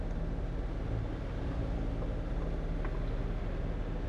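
A Valiant 40 sailboat's inboard diesel engine running steadily while under way, a low even hum, with water rushing along the hull.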